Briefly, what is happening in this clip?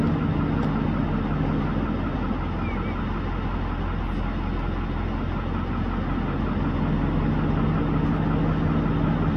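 Steady mechanical drone with a strong low hum.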